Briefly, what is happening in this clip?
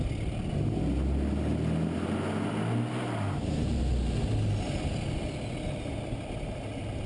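V8 pickup truck doing a short burnout.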